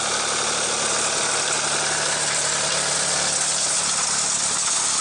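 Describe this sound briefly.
Ford 4000 tractor engine running as it pulls a hay rake toward and past the listener.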